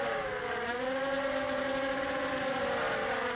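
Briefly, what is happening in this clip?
ZMR250 racing quadcopter's brushless motors spinning 5-inch KingKong 5040 props on a 4S battery, heard from the onboard camera: a steady loud buzzing whine whose pitch dips and rises with throttle as it banks through turns.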